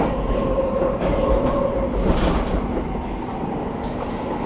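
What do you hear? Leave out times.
Metro train running through a tunnel, heard from inside the car: a steady rumble and hum.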